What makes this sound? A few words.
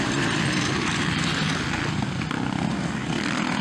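motorcycle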